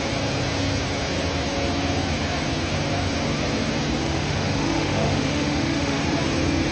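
Steady rushing of the Rain Vortex, a tall indoor waterfall pouring from a glass dome into its pool, with a faint low hum beneath it.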